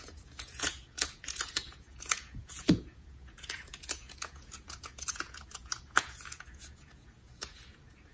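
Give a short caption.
Cut-out paper puzzle pieces being slid and tapped into place on a small whiteboard by hand.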